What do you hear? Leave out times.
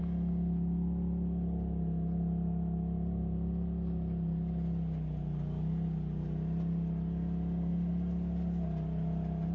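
Polaris RZR side-by-side's engine heard from inside the cab, running at a steady pitch.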